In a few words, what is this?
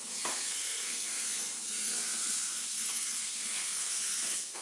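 airbrush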